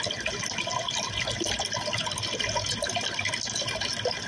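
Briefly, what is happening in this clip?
Aquarium water trickling and splashing steadily, a dense stream of small drips and bubbles.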